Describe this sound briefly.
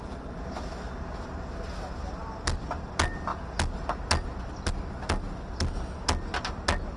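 A cleaver chopping on a cutting board.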